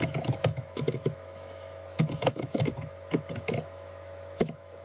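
Computer keyboard typing: quick runs of keystrokes broken by short pauses, over a steady low electrical hum.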